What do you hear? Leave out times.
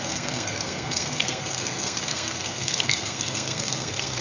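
Raw banana slices frying in hot oil in a kadhai, sizzling steadily with many fine crackles as more slices go into the oil.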